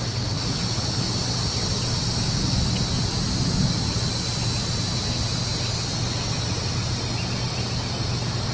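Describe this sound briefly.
Cicadas droning in a steady chorus, a continuous high-pitched buzz, with a low steady hum underneath.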